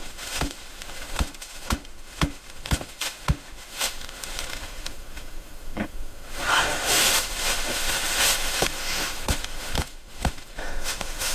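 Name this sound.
wood chopping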